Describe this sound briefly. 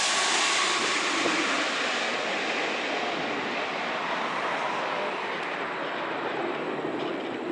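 Boeing 757-200 jet airliner passing low overhead on landing approach.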